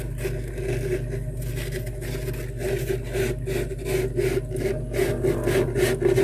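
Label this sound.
frost scraping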